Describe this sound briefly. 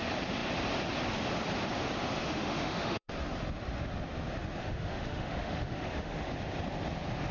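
Ocean surf rolling in and washing ashore, with wind buffeting the microphone.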